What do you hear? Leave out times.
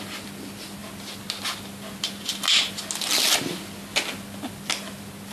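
Soft rustling of a small paper picture card being handled and the picture taken off it, with a few light clicks scattered through.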